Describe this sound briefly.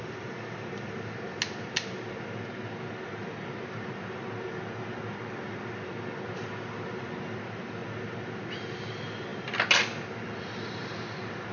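Steady fan-like blowing hiss, with a few small sharp clicks of metal tools on the circuit board.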